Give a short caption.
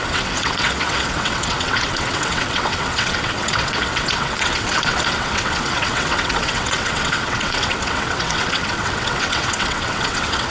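Underwater ambience recorded by a camera on a kelp-covered seabed: a steady, faint hiss with constant irregular crackling and clicking.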